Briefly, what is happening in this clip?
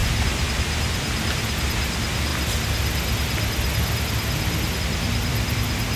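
Wind blowing over a pond: a steady rushing noise with a fluctuating low rumble.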